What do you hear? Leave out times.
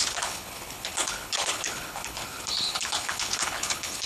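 Yellow-tailed black cockatoos feeding in a tree: a steady run of sharp, irregular clicks and snaps as their beaks crack seed pods and twigs.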